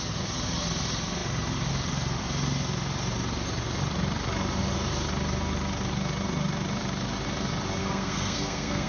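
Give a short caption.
AgustaWestland AW139 helicopter running on the ground with its rotors turning: steady turbine whine over dense rotor noise.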